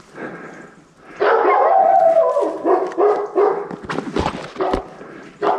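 Wolf-like howls and barking yips, a string of short pitched calls that bend and slide down in pitch, loudest from about one and a half seconds in and fading after about four seconds. A couple of low thumps follow near the end.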